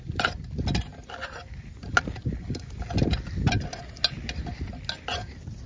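Metal spoon stirring a stew in a stainless steel camp pot, clinking and scraping against the sides of the pot in irregular strokes. The clinks stop about five and a half seconds in.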